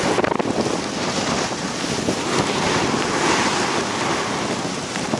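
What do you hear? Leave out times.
Snowboard sliding through deep snow, a steady rushing hiss mixed with wind buffeting the microphone.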